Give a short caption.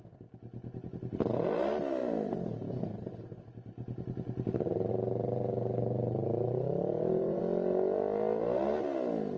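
Kawasaki Z650's parallel-twin engine through a Lextek SP1 aftermarket silencer, revved while stationary. It gives two quick blips that fall straight back to idle.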